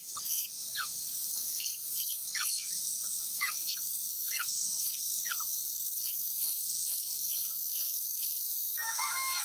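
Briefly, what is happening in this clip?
Nestlings begging at the nest.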